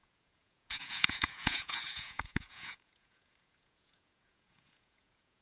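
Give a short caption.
Close handling noise from an action camera mounted on a kayak being re-aimed.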